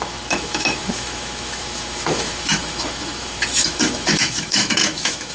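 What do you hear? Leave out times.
Light, irregular metal clicks and taps from small brass engine parts and a light wire spring being handled and fitted onto the cylinder's pivot stud of a model steam engine.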